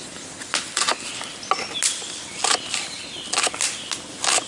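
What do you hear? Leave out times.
Knife dicing an onion on a wooden log-slice board.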